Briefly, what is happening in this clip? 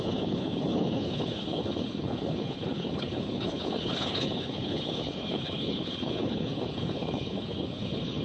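SANY SY210 crawler excavator's diesel engine running steadily under load as it loads sand into a truck, with a steady high whine over the engine noise.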